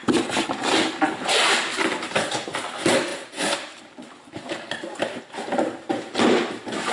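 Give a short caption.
Cardboard cases being handled and opened: irregular scraping and sliding of cardboard on the table, with knocks and rustling throughout.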